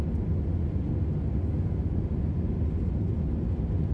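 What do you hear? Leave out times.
Jet airliner cabin noise in flight: a steady, loud low rumble of the engines and airflow, heard from inside the cabin at a window seat over the wing.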